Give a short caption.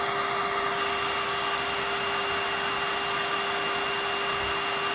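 Vacuum cleaner running steadily: a constant motor whine over a loud, even rush of air, with no change in speed.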